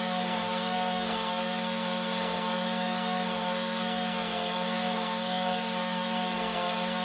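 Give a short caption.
Echo SRM-2620 string trimmer's two-stroke engine running steadily at a constant speed, with no revving.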